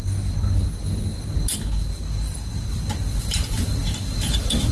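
A 12 mm spanner and steel bolt clicking and clinking now and then as the bolt is worked into a rear brake drum to push it off the hub, over a steady low hum.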